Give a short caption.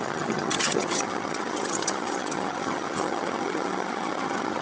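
Heavy rain beating on a car's roof and windshield, heard from inside the car, as a steady hiss with scattered small clicks and knocks.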